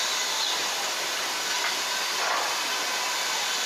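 Sausage, onions and garlic simmering in a lidded steel wok over a gas burner: a faint, steady sizzling hiss.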